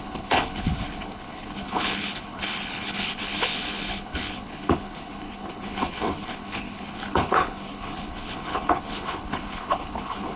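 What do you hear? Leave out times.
Small parts of a Ryobi AP Power 8000 spinning reel's spool and drag stack being handled during reassembly: scattered sharp clicks and taps.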